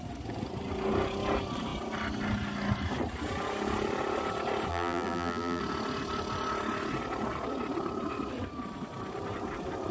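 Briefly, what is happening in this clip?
Aprilia SR GT scooter's engine running while riding slowly, its note rising and falling with the throttle.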